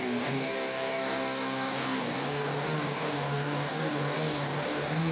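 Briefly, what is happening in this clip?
Race-built Isuzu D-Max pickup's 3.0-litre turbo-diesel engine revved hard during a burnout, rear tyres spinning.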